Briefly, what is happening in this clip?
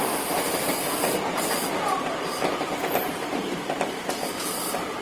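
Hankyu train running noise heard from the front of the car.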